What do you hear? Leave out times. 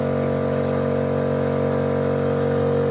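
MultiPro DCC-075/10 OW 3/4 HP electric air compressor running steadily as it fills its tank.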